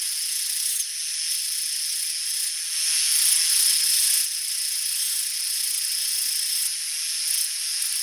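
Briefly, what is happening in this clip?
A rotary power tool running with a loud, high-pitched grinding hiss.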